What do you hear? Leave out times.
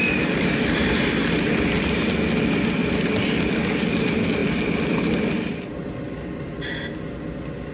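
Model trains running on plastic-roadbed sectional track: a steady rolling rattle of wheels on rails with the hum of the motors.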